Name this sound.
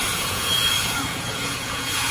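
leaf blower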